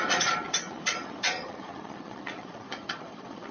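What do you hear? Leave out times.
Wrench, pin and bolts clinking and clanking against steel while an implement frame is fastened to a tractor's lower link arm.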